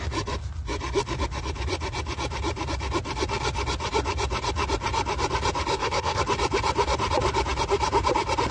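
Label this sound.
hand saw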